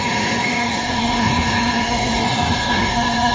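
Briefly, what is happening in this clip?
Electric departure bell on a Shinkansen platform ringing steadily, signalling that the train is about to leave.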